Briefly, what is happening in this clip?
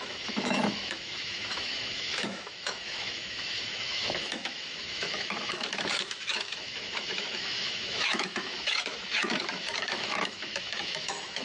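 Irregular metallic clinks and knocks of hand tools and parts being worked in a truck's engine bay, with a steady hiss underneath.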